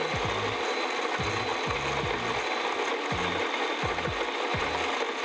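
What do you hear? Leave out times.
Quick Mill 060 EVO coffee grinder running steadily, its 43 mm flat hardened-steel burrs grinding coffee beans at a fine espresso setting.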